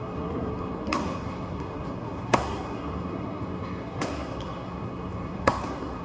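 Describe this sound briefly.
A badminton rally.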